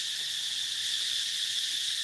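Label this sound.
insect chorus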